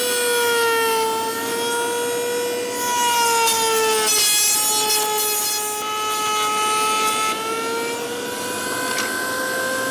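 Table-mounted router running at speed with a high whine. Its pitch sags in the middle as the router bit cuts a groove in an oak frame piece, with added cutting hiss, then climbs back as the cut ends.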